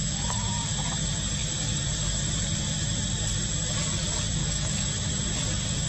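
Steady, thin, high-pitched insect drone, unbroken throughout, over a low background rumble; a couple of faint clicks about half a second in and near the end.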